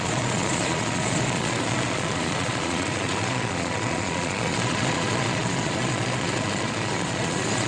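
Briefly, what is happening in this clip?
Ursus C-360's three-cylinder diesel engine running steadily under load while pulling a plough through the field, heard from the driver's seat.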